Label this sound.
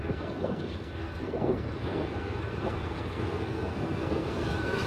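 freight train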